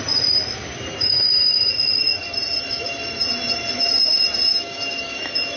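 Steel wheels of a Janmabhoomi Express coach squealing against the rails and brakes as the train rolls slowly along the platform, several high, steady squeal tones setting in about half a second in over a low rumble.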